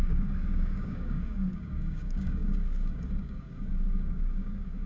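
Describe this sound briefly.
Ford F-550 plow truck's engine running steadily under load as the truck pushes snow, heard close up from the hood, with a low rumble throughout.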